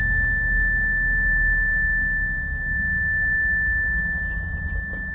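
A single pure high tone, like a struck tuning fork or bell, held steady throughout; its brighter overtones fade away early and only the one clear pitch rings on.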